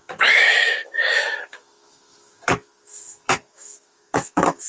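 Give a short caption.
Plastic bottom cover of a Lenovo Legion Slim 5 laptop being pressed down and snapped back onto the chassis by hand.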